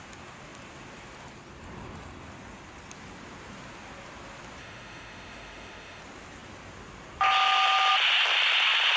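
Steady background hiss, then a railroad scanner radio breaks in loudly: a two-tone DTMF beep over a burst of radio static that cuts off suddenly about two seconds later.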